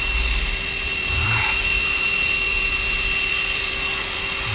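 Blade 450 electric RC helicopter hovering: a steady whine from its motor and rotor, holding one pitch, with low wind rumble on the microphone now and then.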